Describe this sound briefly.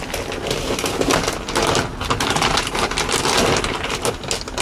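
Plastic bag of potting soil crinkling and rustling irregularly as it is handled and tipped over a flower pot.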